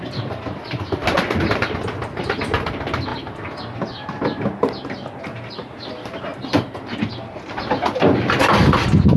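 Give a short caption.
Racing pigeons cooing in a loft, with wing flaps and handling rustle from a pigeon held in the hands.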